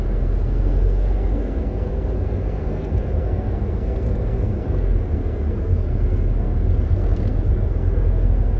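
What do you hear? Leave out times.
Car driving along a road.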